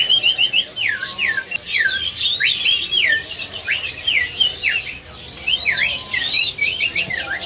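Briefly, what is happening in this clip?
Caged songbird singing in full voice ("ngeplong"): a varied run of clear whistled notes that slide up and down, one after another.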